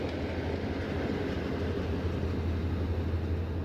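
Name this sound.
train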